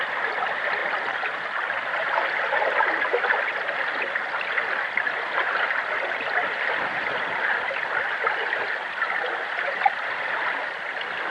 Kelvin Walkway, Glasgow, UK - Kelvin Hydrophone
Recorded on a Sound Devices 633 with an Aquarian Audio H2a Hydrophone